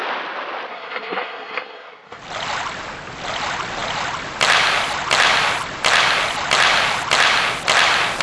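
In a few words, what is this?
water splashing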